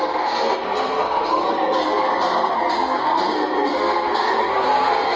Sound effects > Human sounds and actions
Event gathering
people networking at event.
event, gathering, community